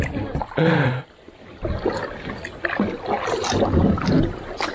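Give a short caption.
Kayak paddle strokes through river water: blades dipping and pulling.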